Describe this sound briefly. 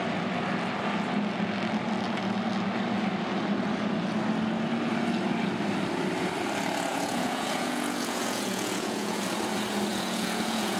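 A field of hobby stock race cars running at racing speed, their engines blending into one loud, steady drone with slight rises and falls in pitch.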